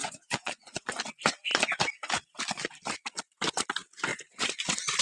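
Quick, irregular footfalls of several runners in running shoes coming down concrete steps and gravel, several strikes a second.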